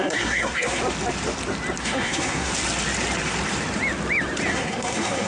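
Canada goose goslings peeping rapidly in short high notes as they jump from a concrete wall into the water with small splashes, and an adult goose gives low calls at the start.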